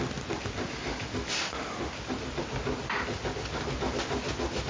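Pen nib scratching on sketchbook paper in quick, short strokes, with two longer, louder strokes about a second and a half and three seconds in.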